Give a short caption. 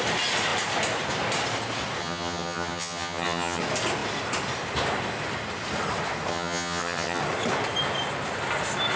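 Intermodal flatcars loaded with highway trailers rolling past.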